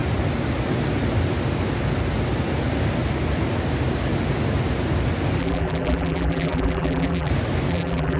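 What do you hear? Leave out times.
Steady rush of flowing river water, an even noise that holds unchanged throughout.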